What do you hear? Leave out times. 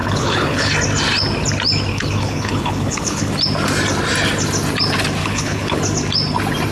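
Outdoor ambience: a bird chirping over and over.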